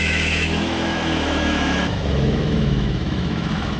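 Ryobi 1800W inverter generator running hard under the load of a shop vac and an angle grinder bogged into steel. The grinding stops about half a second in, a thin whine carries on until about two seconds in, then the tools go off and the generator's engine note changes and begins to fade as the load comes off.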